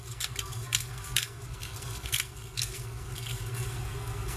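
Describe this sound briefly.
Pepper mill grinding black pepper: a run of irregular crunching clicks over a steady low rumble.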